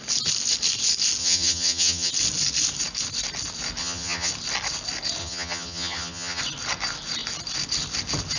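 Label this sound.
brush scrubbing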